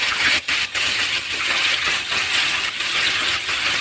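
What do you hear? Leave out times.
Masala-marinated quail pieces sizzling as they deep-fry in hot oil in a kadai.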